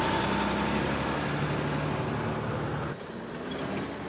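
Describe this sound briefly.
A large diesel bus engine running, its pitch falling and rising several times as it revs.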